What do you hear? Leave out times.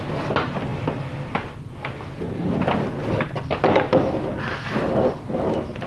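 Wooden rolling pin pressed and rolled over a Formica laminate sheet to bond it on contact cement: a scraping roll broken by many sharp clicks and knocks.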